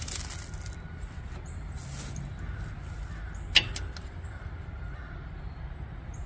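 Hands working the mini skid loader's hoses and cable at the arm: brief rustling, then a single sharp click about three and a half seconds in, over a steady low rumble.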